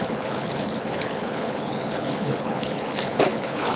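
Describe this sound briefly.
Gloved hands crumbling and loosening lumps of fermented beetle substrate in a plastic tray: irregular crackling and rustling of the plastic gloves and the crumbly mat over a steady hiss.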